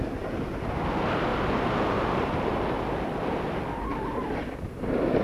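Snowboard sliding and scraping over packed, tracked piste snow, with wind rushing over the microphone. The scraping eases briefly about four and a half seconds in, then picks up again.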